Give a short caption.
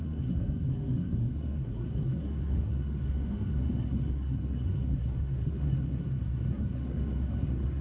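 Boeing 737-700's CFM56-7B turbofan engines heard from inside the cabin during the climb after takeoff: a steady low rumble with a few thin, steady whining tones above it.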